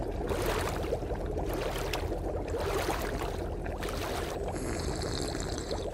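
A pan of paella sizzling and bubbling on the burner: a steady, dense crackle.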